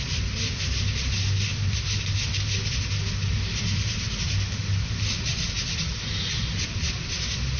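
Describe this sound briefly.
Charcoal stick scratching and rubbing across drawing paper in quick, irregular strokes, faint, over a low steady hum.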